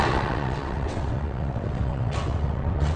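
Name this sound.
whoosh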